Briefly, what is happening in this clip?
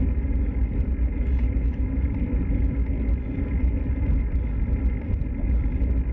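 Steady low wind rumble buffeting the microphone of a bicycle-mounted camera as a road bike climbs, with faint steady whines above it.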